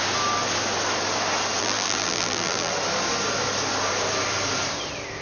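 Electric hand dryer blowing: a steady rushing hiss over a low motor hum, which fades with a falling whine about five seconds in as the motor winds down.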